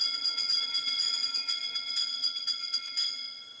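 A bell ringing rapidly, about five strikes a second, answering the séance call to give a hint by ringing a bell. The ringing stops shortly before the end.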